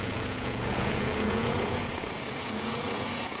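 Several demolition-derby pickup truck engines running and revving together as the trucks push against each other, a steady mix of engine noise with no single crash standing out.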